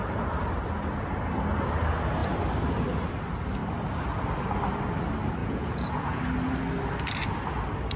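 Low, steady rumble of a distant approaching train, with a few faint clicks in the second half.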